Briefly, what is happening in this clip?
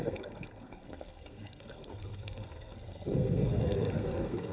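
Scuba regulator breathing heard underwater.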